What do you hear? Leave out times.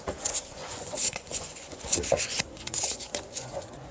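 Pokémon trading cards being handled and laid down on a playmat: irregular light clicks and rustles, a few sharper taps among them.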